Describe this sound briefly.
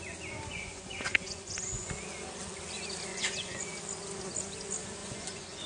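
Many bumblebees buzzing together in a flowering shrub: a steady, low, humming drone.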